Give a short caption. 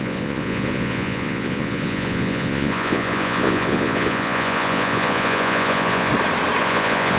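Kubota DC-105X tracked combine harvester running while cutting rice: its diesel engine and threshing machinery make a loud, steady mechanical drone.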